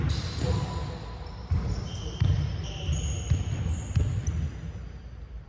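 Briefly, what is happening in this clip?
A basketball thumping several times on a hardwood gym floor, with a few short high sneaker squeaks and players' voices in the background, all echoing in a large gym.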